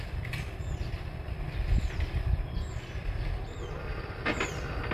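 Small birds chirping, short high calls that fall in pitch, repeated every half second or so over a low steady rumble of outdoor background noise. A dull thump comes about two seconds in and a sharp knock near the end.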